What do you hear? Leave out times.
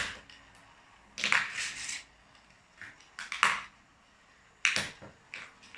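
Plastic toy train cars and track pieces cracking and snapping under high heels: a string of sharp, irregular cracks and crunches, some in quick clusters.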